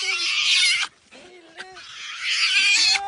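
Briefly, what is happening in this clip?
Spotted hyena making excited greeting calls.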